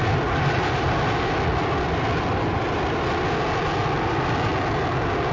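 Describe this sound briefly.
F-35B Lightning II hovering on its lift fan and downturned exhaust nozzle, the engine and lift fan giving a loud, steady jet roar with faint steady tones running through it.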